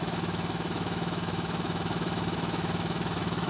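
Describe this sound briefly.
Engine-driven air compressor running steadily, with a fast low pulsing, as it blows air down the hose into a new tube well to flush it, water spurting from the casing.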